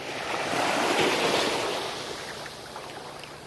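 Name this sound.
sea waves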